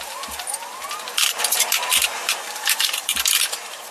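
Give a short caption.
Steel pieces and hand tools being handled on a workbench: scattered clinks, taps and scrapes of metal on metal.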